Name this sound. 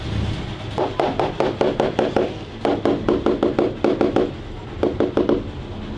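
tile tapping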